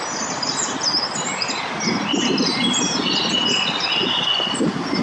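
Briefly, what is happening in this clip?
Several songbirds chirping and singing in short, high phrases throughout.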